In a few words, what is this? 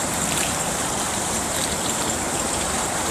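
pool water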